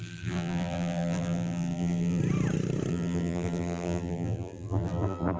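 A motor vehicle's engine running close by, a steady low hum for about four seconds, then giving way to street noise with clatter near the end.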